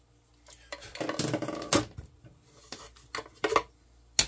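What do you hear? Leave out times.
Power drill boring a hole through a table top: several short bursts of the motor.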